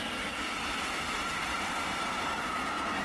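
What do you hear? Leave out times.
Intercités passenger train of coaches passing close by at speed: a steady rolling noise of wheels on rails, with some clickety-clack from the rail joints.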